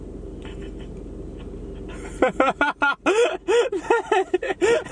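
A steady low hum inside a car, then about two and a half seconds in a man breaks into loud laughter, a quick run of repeated 'ha' pulses.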